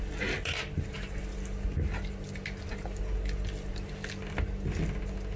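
A hand squishing spice paste into raw shark pieces on a ceramic plate: soft wet squelching with a few light knocks of fish and fingers against the plate, the sharpest about half a second in.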